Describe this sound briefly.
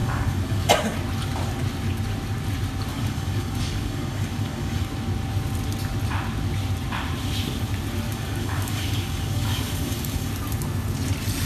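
Steel ladle knocking against a wok half a dozen times.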